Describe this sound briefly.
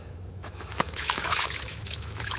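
Fishing line being hauled hand over hand up through an ice-fishing hole.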